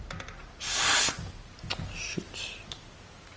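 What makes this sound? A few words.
tyre valve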